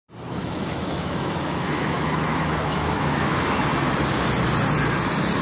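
Steady road traffic noise: vehicle engines and tyres running, with a constant low engine hum.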